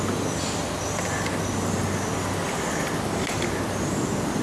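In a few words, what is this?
ambience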